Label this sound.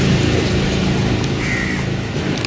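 bird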